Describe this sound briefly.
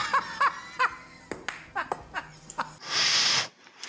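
A man laughing in short chuckling bursts.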